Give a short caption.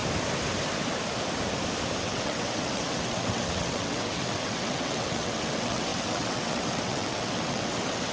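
A fast mountain river rushing over rocks in whitewater rapids, a steady roar of churning water from a river running high.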